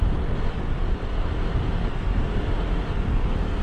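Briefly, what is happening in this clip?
Onboard sound of a Honda PCX scooter riding at road speed: steady wind and road rush over the hum of its single-cylinder engine.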